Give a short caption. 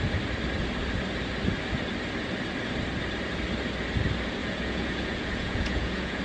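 Steady background hum and hiss, with a few small faint clicks scattered through it.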